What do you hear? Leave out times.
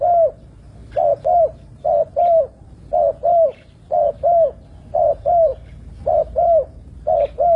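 Spotted dove (tekukur) cooing.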